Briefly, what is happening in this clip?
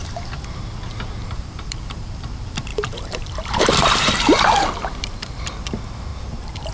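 Hooked largemouth bass splashing at the water's surface as it is reeled in to the boat.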